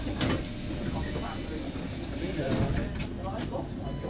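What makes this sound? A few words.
bus air brakes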